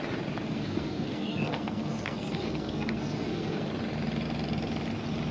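Heavy engine of the gravel-pit plant running steadily, a constant low drone with no change in speed.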